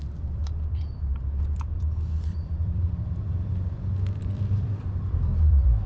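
Light metallic clinks and small clatters as a brake caliper is picked up and handled, over a steady low rumble that swells briefly near the end.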